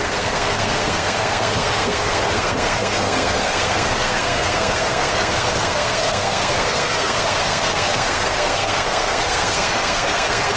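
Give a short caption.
Steady, even outdoor background hiss by a garden pond, with no distinct events.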